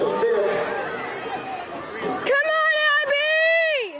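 Crowd murmuring, then about two and a half seconds in a spectator yells a long, loud, high-pitched cheer, broken briefly in the middle and dropping in pitch as it ends.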